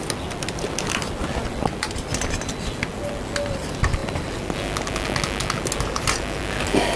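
Irregular light clicks and taps with bursts of rustling, handling noise as the camera is moved about.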